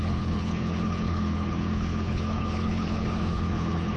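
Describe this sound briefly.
Go-kart engine running at speed, heard from a camera mounted on the kart.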